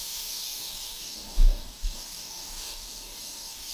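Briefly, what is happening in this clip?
High-pressure drain-jetting water spraying with a steady hiss, throwing up a white mist.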